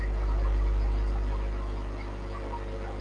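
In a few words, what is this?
electrical hum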